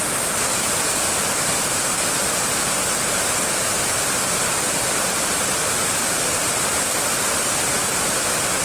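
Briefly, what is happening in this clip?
River water rushing steadily over a low weir and down the rapids below it.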